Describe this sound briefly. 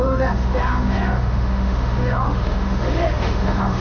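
Steady low hum of a parked refrigerated box truck running at idle, loud and close.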